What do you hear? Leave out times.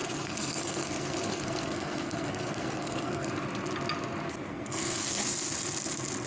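Tuna, egg and carrot patties sizzling as they fry in oil in a four-cup nonstick pan.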